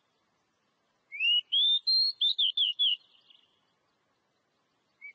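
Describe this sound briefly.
Female Oriental magpie-robin calling.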